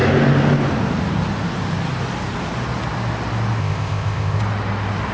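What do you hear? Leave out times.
City street traffic.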